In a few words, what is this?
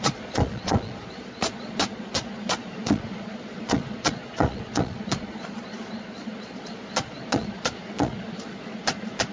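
wood strikes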